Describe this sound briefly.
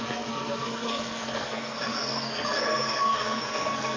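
A steady low hum over faint background noise.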